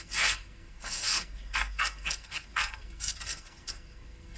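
Metal spiral whisk stirring thick chocolate pudding in a non-stick pot, scraping the pot with short, irregular strokes about two to three times a second.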